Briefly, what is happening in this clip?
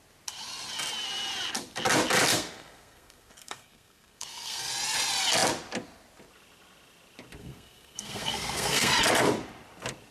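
Sharp nail-gun shots and knocks on wooden door trim.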